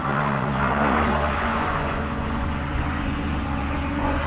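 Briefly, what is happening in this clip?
Electric T-Rex 600 RC helicopter with a brushless motor spooling up on the ground.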